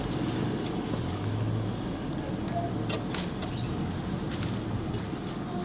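Car cabin noise while driving: a steady low rumble of engine and road noise, with a few light clicks.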